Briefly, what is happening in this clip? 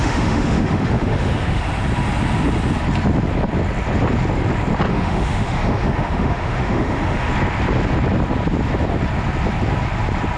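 Steady wind rushing over the microphone of a camera riding on a road bike at race speed, with road and tyre noise underneath and a faint steady tone throughout.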